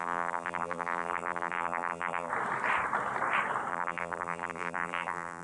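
Audience applause filling the pause in a live speech, with swelling claps about three times a second, dying away near the end.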